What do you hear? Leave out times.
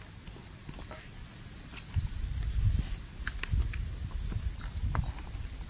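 A few sharp knocks and clatters as chopped vegetables are tipped into a ceramic bowl.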